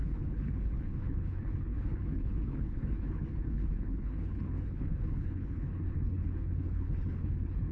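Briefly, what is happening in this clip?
Car driving at steady road speed, heard from inside the cabin: a constant low rumble of engine and tyre noise.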